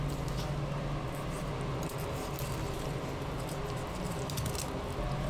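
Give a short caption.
Kitchen work sounds: scattered light clicks and taps of utensils and dishes over a steady low hum.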